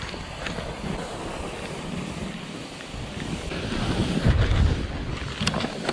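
Skis sliding through snow on a downhill run, with wind buffeting the action camera's microphone, heavier rumbling about two-thirds through, and a few sharp clicks near the end.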